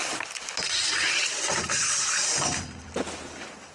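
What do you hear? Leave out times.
Skis grinding down a metal handrail.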